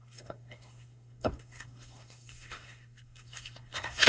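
A hardcover picture book being handled: a soft thump about one and a half seconds in, then paper rustling as a page is turned near the end, over a steady low hum.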